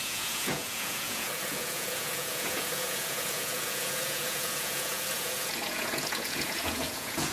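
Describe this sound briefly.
Steady hiss of water and steam around a large aluminium stockpot in a commercial kitchen.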